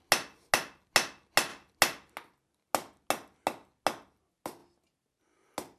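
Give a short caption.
Blacksmith's hand hammer striking red-hot steel on an anvil.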